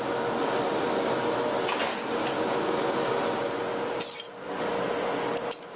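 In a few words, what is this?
angle grinder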